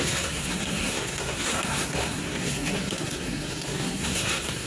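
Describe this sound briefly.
Toro commercial walk-behind mower's 5 HP Suzuki engine running under load while cutting dry grass and brush, its note dipping and picking back up now and then. Sharp clicks of sticks and debris hitting the blade and deck come through in between.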